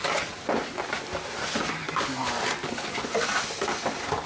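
Cardboard being handled and pressed into place, with a few sharp knocks and rustling.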